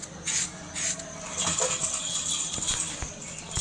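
Rustling and light scraping of hands moving over skin and paper and handling small objects, with a few soft clicks and taps.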